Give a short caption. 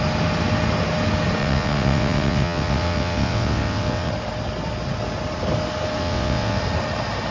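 Cummins QSB 6.7 inboard diesel driving a speedboat hard under throttle.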